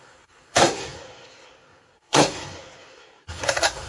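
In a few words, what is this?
rifle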